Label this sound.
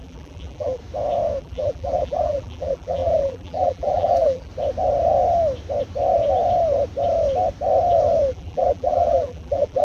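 dove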